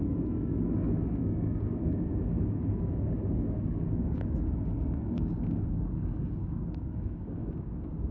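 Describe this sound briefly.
Electric train on a metre-gauge line heard from inside its front cab while running: a steady rumble of wheels and running gear on the track, with a faint whine that slowly falls in pitch.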